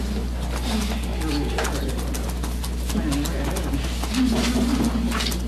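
Low, indistinct murmuring voices in a small meeting room over a steady electrical hum, with a few light clicks from items handled on the table.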